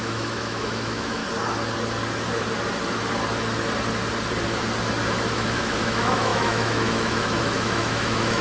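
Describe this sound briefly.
Bombardier R143 subway car riding on the track: a steady rumble of wheels and rails over a constant air-conditioning hum, slowly getting louder.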